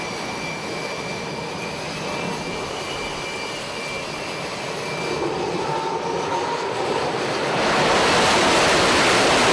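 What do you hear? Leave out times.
F/A-18 fighter's twin jet engines running on a carrier catapult with a high whine.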